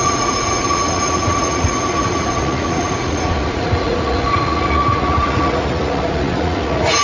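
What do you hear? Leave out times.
Nankai 30000 series electric express train approaching slowly on curved track, its wheels squealing in a steady high multi-toned whine over the running rumble for much of the time.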